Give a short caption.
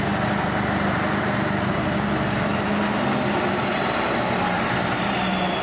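Scania V8 truck engine running as the truck drives by, its note shifting up and down.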